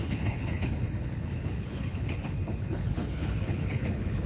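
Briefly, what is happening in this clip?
Double-stack intermodal freight train's well cars rolling past: a steady, loud rumble of steel wheels on rail, with faint high wheel squeals now and then.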